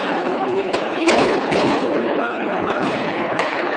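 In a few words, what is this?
explosions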